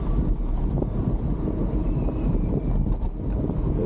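Steady wind noise buffeting the microphone of a camera on a moving bicycle, over the sound of road traffic.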